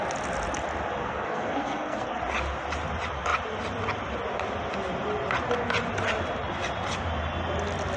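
Milk pouring into shredded coconut in a plastic bowl, then a spoon stirring the wet mixture, with scattered light clicks of the spoon against the bowl over a steady background hiss.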